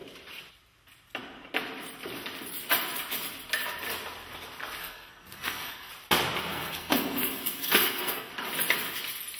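Wall-mounted wooden mailboxes being opened and emptied: a string of irregular knocks and clatters, sharper and louder from a little past halfway.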